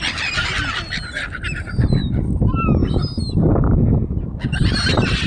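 A flock of gulls squawking over one another as they crowd in for food, the calls thinning out midway and picking up again near the end. Heavy low rumbling buffets the microphone underneath.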